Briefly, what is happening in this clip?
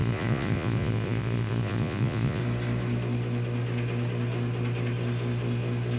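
A steady low electrical or mechanical hum with faint even overtones.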